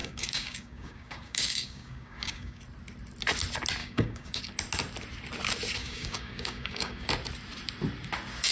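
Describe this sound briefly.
Small scattered clicks and ticks of a precision screwdriver turning out the screws of a laptop's metal hinge bracket.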